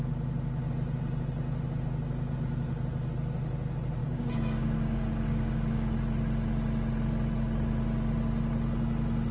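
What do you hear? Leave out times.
Backhoe loader's diesel engine running steadily while the backhoe boom is worked.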